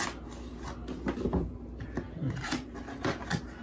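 A small cardboard box being slit with a knife and its flap pried and torn open: a run of irregular scrapes and clicks, with one sharp snap a little after three seconds in.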